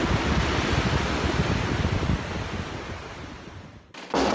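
Sea surf breaking on rocks, a steady rushing noise that fades out over about four seconds. Near the end comes one short, sudden loud thud.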